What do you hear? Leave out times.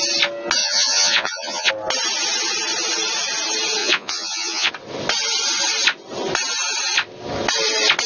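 Handheld rotary tool with a small wire wheel, run in repeated short bursts against an outboard lower unit gearcase to strip the paint where it is about to flake off.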